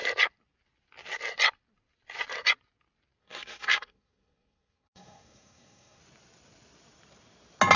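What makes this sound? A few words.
knife chopping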